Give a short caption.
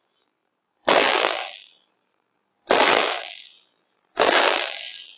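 A "V" 200-gram repeater firework cake firing its shots one after another.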